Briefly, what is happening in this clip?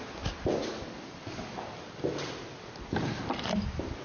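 Footsteps on a hard, gritty floor: irregular scuffs and taps.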